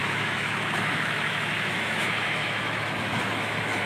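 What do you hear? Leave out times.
John Deere 5204 tractor's three-cylinder diesel engine running steadily under load as its rear rotavator churns through dry stubble soil, a dense grinding hiss over the engine's drone.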